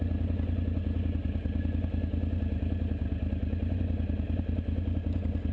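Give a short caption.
Can-Am Renegade ATV's V-twin engine revving up and down as it rides a dirt trail.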